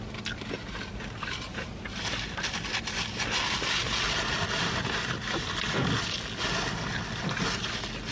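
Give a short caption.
Close-up chewing of a mouthful of burrito.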